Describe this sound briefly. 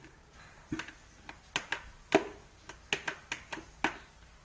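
Bursts of rapid plastic clicking and tapping from a clear plastic pitcher as soap batter is poured and scraped out into a silicone soap mold, in three clusters with scattered single ticks between them.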